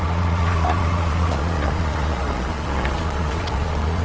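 UAZ Patriot SUV's engine running steadily at low revs as the vehicle pulls slowly forward to the foot of a dirt slope.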